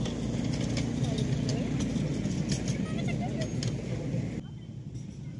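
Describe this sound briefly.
Miniature park railway train passing close: a low rumble that builds as the locomotive and loaded passenger cars approach, with rapid clicking of the wheels over the rail joints.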